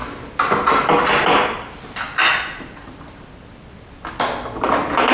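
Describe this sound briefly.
Metal bed-frame parts clinking and rattling as they are handled and fitted onto the frame's bolts, in three short bursts of clatter with a light metallic ring.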